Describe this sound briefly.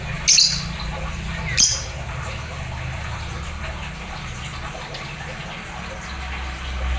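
Caged lovebirds giving short, high-pitched chirps.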